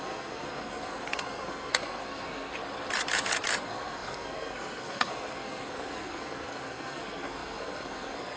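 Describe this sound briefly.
Steady running of an idling car engine.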